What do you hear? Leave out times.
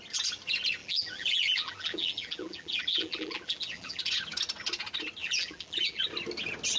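Budgerigars and Java sparrows chirping in bursts, with wings flapping several times as birds take off and land.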